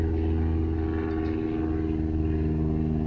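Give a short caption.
Steady low hum of a running machine, unchanging throughout.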